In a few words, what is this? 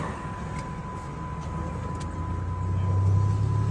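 car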